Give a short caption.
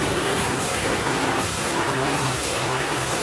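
Steady running noise of ice-cream factory production machinery, an even hiss with a low hum underneath.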